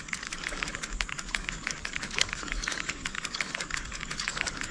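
Fishing reel being cranked to retrieve a lure: a faint, fast run of light clicks, about eight a second.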